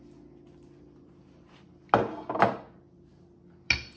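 Dishes being handled and set down: two knocks about half a second apart, then a sharper clink near the end, over a faint steady hum.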